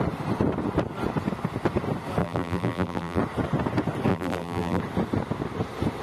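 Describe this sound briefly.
Indian Railways passenger train running at speed, heard from inside the carriage at an open barred window: a dense, irregular clatter of wheels on the rails and rattling of the coach.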